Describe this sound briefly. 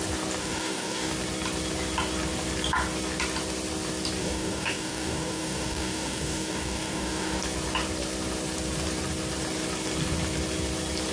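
Plantain slices deep-frying in a pan of hot oil.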